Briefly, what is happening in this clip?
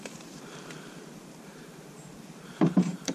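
A few short, hard knocks and clunks.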